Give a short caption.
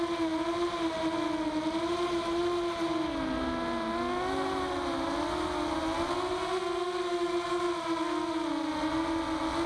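Walkera F210 racing quadcopter's brushless motors and propellers whining in flight, a steady high hum whose pitch wavers with the throttle.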